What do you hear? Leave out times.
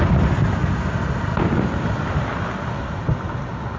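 Aerial fireworks shells bursting.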